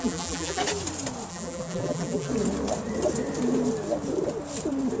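Racing pigeon cocks cooing, several at once, their low rising and falling coos overlapping throughout. A brief knock sounds a little over half a second in.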